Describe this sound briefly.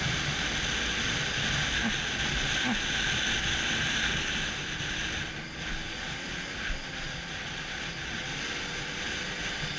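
Arctic Cat snowmobile riding along a trail at speed.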